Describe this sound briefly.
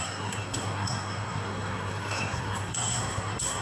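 Chopsticks clinking and tapping against a ceramic bowl and plate during a meal, in scattered light clicks.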